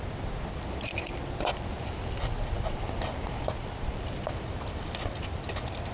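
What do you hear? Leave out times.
Metal fishing-lure hardware clinking and jingling in the hands while a caught bass is unhooked, in scattered short rattles with a few sharp clicks.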